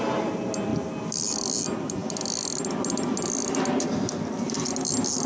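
A fishing reel's drag buzzing in short runs of rapid clicks, starting and stopping as a hooked redfish pulls line against it.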